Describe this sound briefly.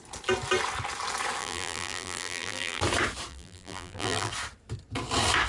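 Crisp crunching, tearing and rubbing as leaves are pulled off a head of white cabbage, and a knife shaving the thick ribs off cabbage leaves on a wooden cutting board, in irregular bursts with short pauses.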